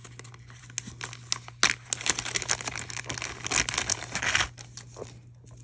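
Small plastic bag crinkling and crackling as it is handled and opened by hand to get the piece of jewelry out. It is a dense run of crackles for about four seconds, then it dies down.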